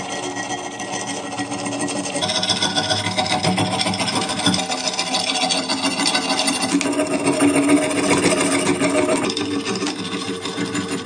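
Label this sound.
scraper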